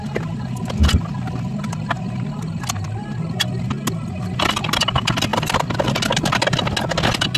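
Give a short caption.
Hands working inside a 1990 Dodge Grand Caravan's dashboard: a few scattered clicks.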